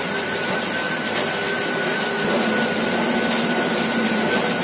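Steady machine hum and hiss with a thin, high, steady whine, as from a running room appliance or fan.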